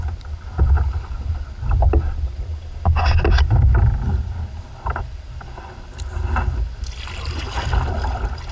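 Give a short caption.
Choppy lake water splashing and slapping against a kayak's hull, with wind rumbling on the microphone.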